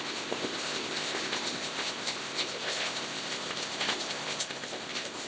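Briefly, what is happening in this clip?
Hailstorm: hail and heavy rain falling on a garden, a dense steady hiss with many small ticks of hailstones striking leaves, grass and paving.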